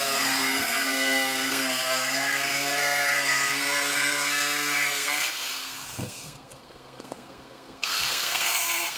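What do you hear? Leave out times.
Handheld angle grinder with a cutting disc slicing through an aluminium sheet.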